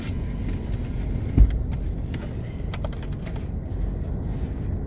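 Steady low rumble of a car running, heard from inside the cabin, with one dull thump about one and a half seconds in and a few faint clicks later.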